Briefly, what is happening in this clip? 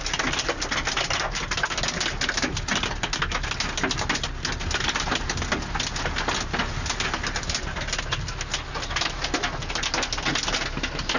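Hail and heavy rain hitting the car's roof and windshield, heard from inside the cabin as a dense, continuous clatter of small impacts.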